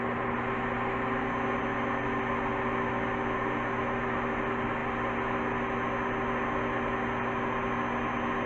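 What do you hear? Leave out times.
Household vacuum cleaner running steadily: a hum with several steady tones, its airflow driving the rotors of a 3D-printed propfan engine model.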